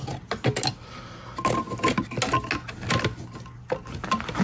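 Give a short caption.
Dry branches being handled and trimmed with hand snips: scattered, irregular clicks and snaps.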